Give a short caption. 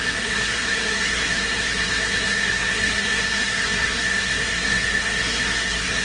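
Air-powered vibrator cleaning an SCR catalyst chamber.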